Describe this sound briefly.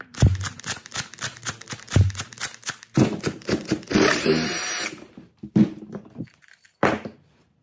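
Milwaukee cordless impact driver running in a series of short bursts with pauses between, backing long screws out of an aluminium ABS pump housing.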